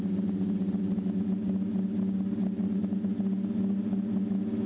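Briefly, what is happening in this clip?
Multicopter's electric motors and propellers in flight, a loud, steady buzzing drone that wavers slightly in pitch as the throttle changes, heard from the camera mounted on the craft close to the spinning props.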